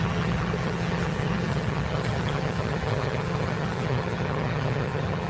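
City bus driving on the road, heard from inside the cabin: a steady low engine drone with an even rush of tyre and road noise.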